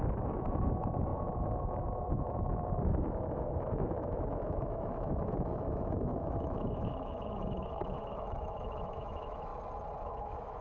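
Wind buffeting the microphone and road rumble from a bicycle riding along a city street, with car traffic around it. A thin steady whine joins in past the middle for about three seconds.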